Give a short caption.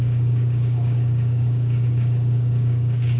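Loud, steady low hum of running bakery machinery, unchanging throughout.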